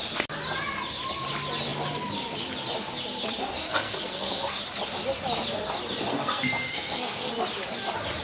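Chickens clucking, over a steady background of many short, quick bird chirps.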